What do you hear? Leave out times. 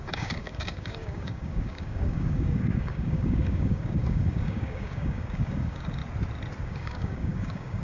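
Uneven low rumble of wind and handling noise on the microphone of a 360 camera being carried.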